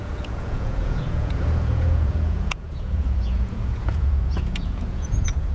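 Uneven low rumble of wind on the microphone and a handheld camera being moved about, with a few sharp knocks and faint bird chirps a little after five seconds in.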